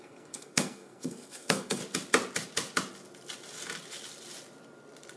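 A hard-boiled egg being cracked inside a plastic grocery bag: two sharp taps, then a quick run of about eight taps on the shell, followed by the plastic bag crinkling.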